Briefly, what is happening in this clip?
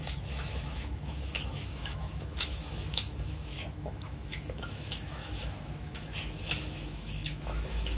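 Close-miked chewing of a mouthful of chicken and fried rice, with repeated wet mouth clicks and smacks, and fingers working through rice on a ceramic plate.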